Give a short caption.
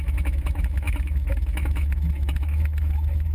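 Off-road 4x4 driving slowly along a rough dirt trail, heard from a camera mounted on the vehicle: a steady low engine and drivetrain rumble, with rattles and knocks from the vehicle jolting over the ground.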